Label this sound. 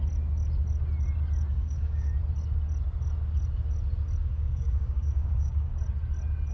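cricket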